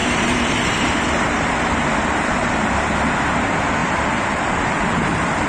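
Steady hum of road traffic on a wide multi-lane city road, an even rushing noise with no single vehicle standing out.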